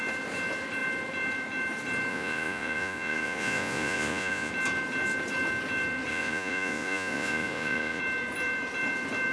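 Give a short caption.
Double-stack intermodal freight cars rolling past close by: a loud, steady rumble and clatter of steel wheels on rail, with several steady high-pitched tones ringing over it.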